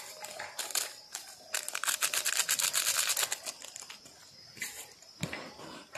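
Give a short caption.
Seasoning salt being shaken out over a bowl of cut fruit.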